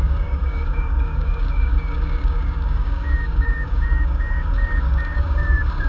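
Heavy wind rumble on the microphone of a hang glider in flight, with a variometer beeping over it: a run of beeps rising and then falling in pitch, then even beeps about two and a half a second. This beeping is the variometer's signal that the glider is climbing in lift.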